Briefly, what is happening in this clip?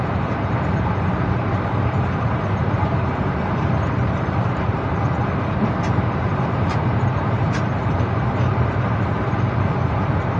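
Steady running noise of a moving train heard from inside the locomotive cab.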